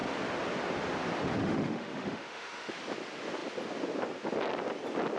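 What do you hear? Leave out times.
Steady rushing of a whitewater river far below, mixed with wind blowing across the microphone.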